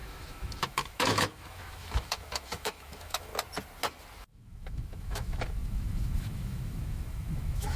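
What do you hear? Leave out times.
Canvas awning sidewall being handled and zipped up: scattered rustles and clicks with a couple of short zip pulls.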